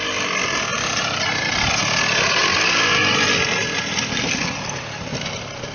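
Dirt bike engine running as the bike comes down the slope close past, growing louder to a peak about two and a half seconds in and then fading as it moves away. Its pitch rises and falls with the throttle.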